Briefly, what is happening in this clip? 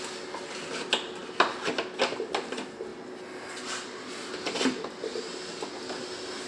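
Scattered light clicks and knocks, about a dozen spread unevenly, over a faint steady hum.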